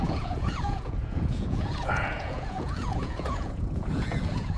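Heavy, fluttering low rumble of wind and handling noise on a body-worn camera's microphone, the camera rubbing against the angler's shirt.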